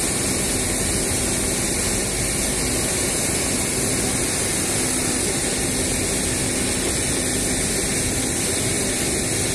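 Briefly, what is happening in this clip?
Steady, loud rushing noise of an airport apron, unchanging throughout, with faint steady hum lines in it; the cargo door being swung shut makes no distinct thud or latch click above it.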